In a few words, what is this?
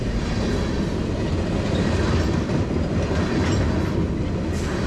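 freight train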